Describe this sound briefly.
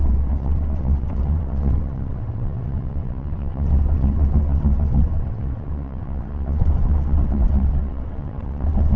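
A car driving through city traffic.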